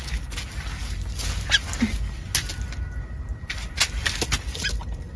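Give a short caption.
A few short, faint duck calls among scattered clicks and rustles, over a low steady rumble.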